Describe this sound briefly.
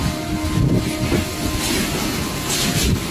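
Strong typhoon wind gusting in uneven surges and buffeting the microphone, with a few sharp crackles.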